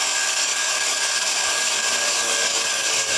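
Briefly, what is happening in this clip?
Gravity-feed air spray gun hissing steadily as it sprays paint, over the steady hum of a running motor.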